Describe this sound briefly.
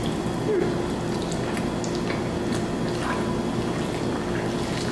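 Close-up mouth sounds of eating: slurping and chewing a mouthful of cheesy spaghetti casserole.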